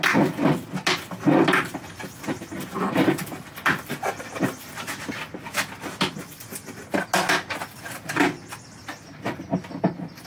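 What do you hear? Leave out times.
Irregular knocks, clatter and scuffs of hands-on shop work: a plastic bucket and its lid being handled and set down, with steps and glove rustle between.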